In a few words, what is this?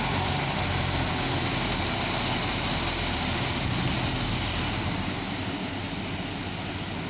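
bus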